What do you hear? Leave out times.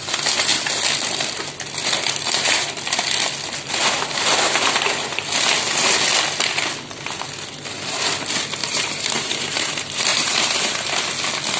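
Thin plastic carrier bag crinkling and rustling as it is handled and shaken to pour cat food out onto a foam tray, with many small crackles that come and go in loudness.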